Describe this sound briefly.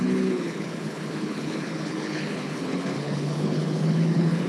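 Boat outboard motor running under way, its pitch rising and falling unevenly as the revs change.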